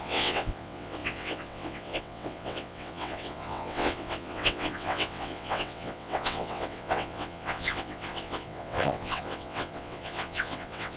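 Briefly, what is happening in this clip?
Mouth sounds of a person eating creamy wide-noodle pasta and hamburger steak.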